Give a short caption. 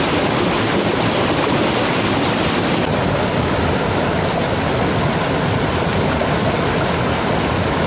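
Muddy floodwater rushing steadily over a small waterfall and down an eroded gully.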